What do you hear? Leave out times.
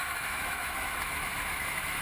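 A car's engine driven hard around a race track, its pitch climbing and dropping again and again through gear changes and lifts for corners. It sits under heavy steady wind and road noise from a camera mounted low near the road surface.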